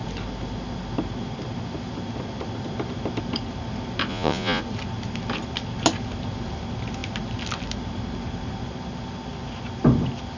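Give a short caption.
Light handling noises of a stitched leather strap with a metal snap fastener on a cutting mat: scattered small clicks and taps.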